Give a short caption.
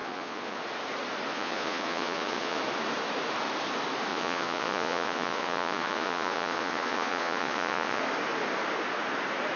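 Ocean surf washing onto a beach: a steady rushing of waves that swells and eases.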